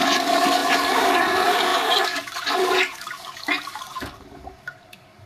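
Rushing water sound like a toilet flushing, loudest for about the first two seconds, then tailing off and dying away about four seconds in.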